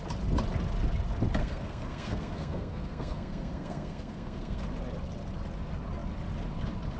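Wind rumbling on the microphone aboard a small boat at sea, over the wash of water, with scattered light clicks and knocks.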